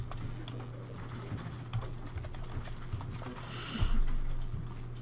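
Computer keyboard typing: light key clicks as a number is entered, over a steady low hum. About four seconds in comes a louder thump with a brief rustle.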